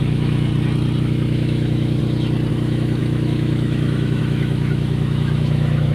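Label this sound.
engine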